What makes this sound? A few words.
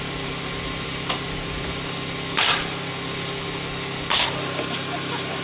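nail gun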